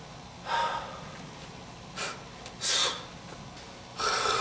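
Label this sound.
person breathing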